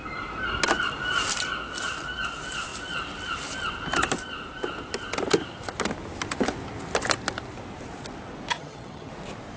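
Sharp knocks, clicks and rustles of a handheld camera being handled and moved about. Under them, a steady high tone with a regular wobble runs for about the first five and a half seconds.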